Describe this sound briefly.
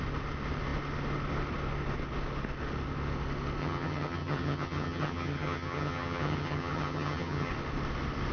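Motorcycle engine running steadily under a rider on the move, with a dense low road rumble.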